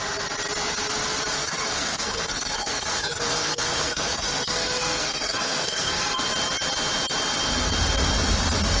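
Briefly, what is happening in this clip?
An F-16's turbofan jet engine spooling up on a test stand inside a hush house.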